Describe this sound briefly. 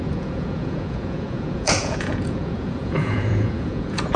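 Sharp clicks and snaps of small wire cutters snipping and handling stranded hook-up wire.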